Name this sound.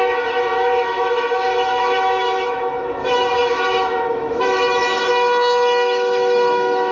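freight train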